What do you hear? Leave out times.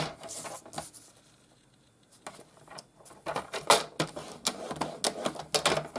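Paper trimmer's scoring blade being run along its rail to score cardstock, a rapid clicking rasp in four bouts with short pauses between, one for each side of the card.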